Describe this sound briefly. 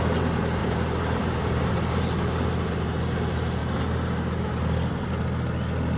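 John Deere 5050D tractor's three-cylinder diesel engine running steadily under load as it drives a rotavator through the soil.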